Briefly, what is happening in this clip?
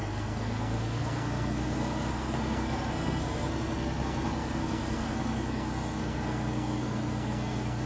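Zlín 42 light aircraft's piston engine running at a steady pitch.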